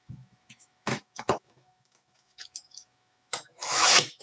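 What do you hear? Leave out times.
Baseball trading cards and a cardboard hanger box being handled on a table: scattered light clicks and rubs.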